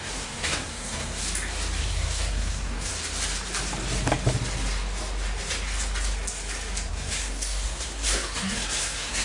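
Scissors cutting dry hair: a scattered series of short, crisp snips, over a steady low hum.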